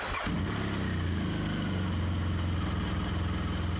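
BMW R1200GS Adventure's liquid-cooled boxer twin being started: the starter cranks briefly, the engine catches about half a second in, then idles steadily. The owner suspects the battery is weak and failing to hold voltage on starting.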